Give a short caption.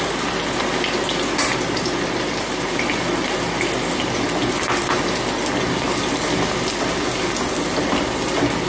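Sliced onions deep-frying in hot oil in a kadai.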